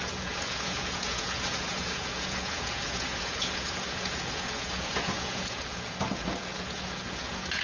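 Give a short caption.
Thin slices of marinated beef sirloin sizzling steadily as they fry in oil in a skillet, with a few sharp clicks of metal tongs against the pan as the pieces are turned.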